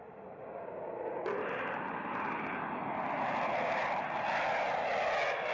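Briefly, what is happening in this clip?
Jet noise from F-22 Raptor fighters' Pratt & Whitney F119 turbofans. It swells as a Raptor climbs away.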